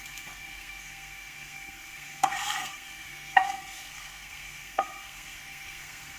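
Metal cookware clinking: three sharp knocks with a short ring, a second or so apart, the first followed by a brief scrape, as a pan is tipped against a steel mesh strainer to pour and scrape out jaggery syrup.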